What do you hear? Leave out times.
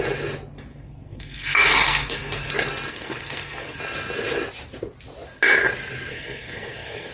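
LEGO Mindstorms EV3 robot's motors whirring steadily.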